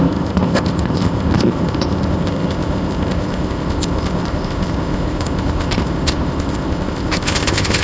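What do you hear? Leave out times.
Scattered light metallic clicks and clinks of small engine parts and hand tools being handled during valvetrain work on a small-block Chevy, over a steady low hum.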